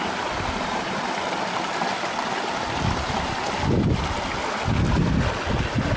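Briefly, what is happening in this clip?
Small shallow stream running and trickling over rocks in a steady rush.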